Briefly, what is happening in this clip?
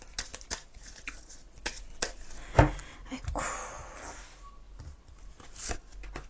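Tarot cards being shuffled and drawn by hand: a quick run of card clicks and flicks.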